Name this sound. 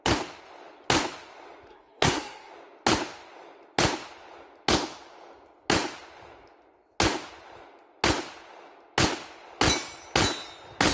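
gunshots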